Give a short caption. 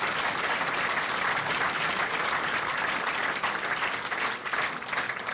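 Audience applauding: dense clapping that holds steady.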